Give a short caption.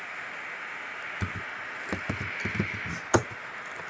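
Sparse keystrokes on a computer keyboard: a few separate clicks over a steady background hiss.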